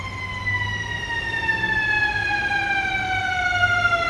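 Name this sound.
siren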